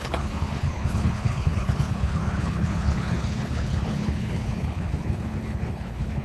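Outdoor traffic noise: a steady low rumble, with a passing vehicle swelling and fading around the middle.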